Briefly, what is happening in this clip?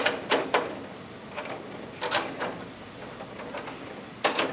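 Scattered sharp metallic clicks and taps of a hand tool working the panel standoffs on a metal frame as they are checked for tightness.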